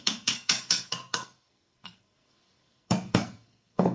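Plastic-faced mallet tapping the aluminium crankcase of a Bajaj CT 100 engine to work the split case halves apart. A quick run of about seven sharp taps comes in the first second and a half, then two louder knocks about three seconds in.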